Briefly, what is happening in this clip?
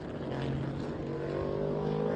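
Ligier JS2's Cosworth DFV V8 racing engine accelerating through the gears.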